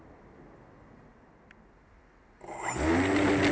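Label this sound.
RC plane motor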